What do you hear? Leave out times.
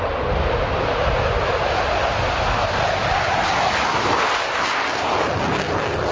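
Dassault Rafale jet engines running hard on a take-off roll, a loud rush with a pitch that climbs as the jet speeds past.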